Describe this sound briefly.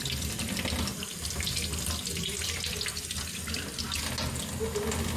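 Kitchen tap running steadily into a stainless-steel sink, with small anchovies being rinsed by hand under the stream and water splashing off fingers and fish.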